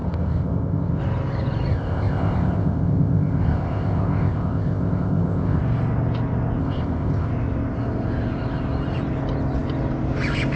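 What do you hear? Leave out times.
A kayak's electric bow trolling motor runs steadily with a low hum and a faint whine over the sound of the moving water.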